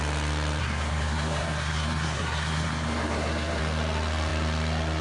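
Diesel engines of two tractors, a Sonalika DI 350 RX and a John Deere 5310, running steadily under heavy load as the tractors pull against each other in a tug-of-war. The engine note holds a constant pitch.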